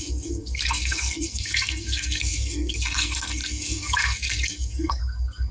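A hand swishing and rubbing soaked rice in water in a steel pot, with irregular splashing and sloshing, as the rice is rinsed. The splashing stops about four and a half seconds in, followed by a single sharp click.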